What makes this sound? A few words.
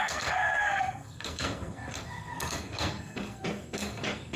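rooster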